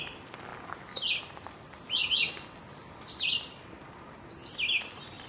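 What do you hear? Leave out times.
Ruffed grouse calling.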